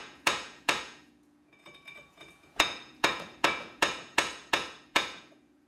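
Hammer tapping the back of a rusted cast-iron brake rotor that is seized to the hub of a 1988 Pontiac Fiero, the disc ringing after each blow. Three blows, a short pause, then a steady run of about seven blows, two or three a second. The rotor stays stuck.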